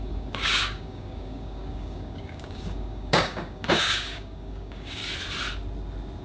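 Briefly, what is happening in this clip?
Kitchen knife chopping on a cutting board.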